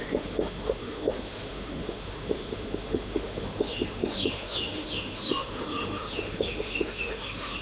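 Coloured pencil making short, quick fur strokes on paper, a run of soft ticks about four or five a second. From about three and a half seconds in, a bird calls faintly with a run of short falling chirps.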